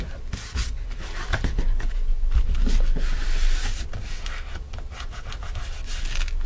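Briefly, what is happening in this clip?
Hands rubbing and pressing a freshly glued paper page flat onto a journal page: a dry, scratchy rustle of palms sliding over paper, with a few light taps.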